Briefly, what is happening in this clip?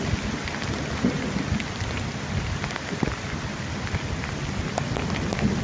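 Steady rain with occasional sharp drop ticks.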